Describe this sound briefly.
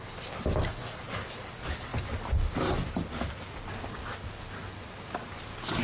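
A collie puppy and an adult collie play-wrestling: scuffling.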